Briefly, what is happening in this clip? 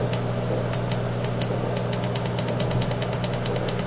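Computer mouse button clicking: a few spaced clicks.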